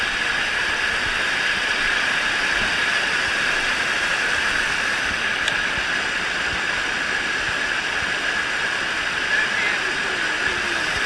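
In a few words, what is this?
river rapids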